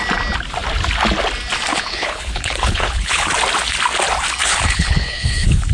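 Footsteps wading through shin-deep water in a flooded rice paddy: repeated sloshing splashes, one after another. A faint thin high tone comes and goes briefly three times.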